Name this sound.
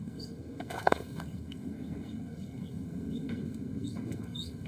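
duckling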